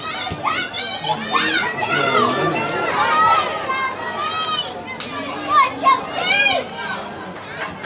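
Children among football spectators shouting and calling out, several high voices overlapping, with two louder shouts about five and a half seconds in.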